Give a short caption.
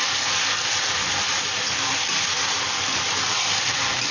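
Sliced onions and tomatoes sizzling as they fry in oil in a kadai, stirred and scraped with a flat metal spatula.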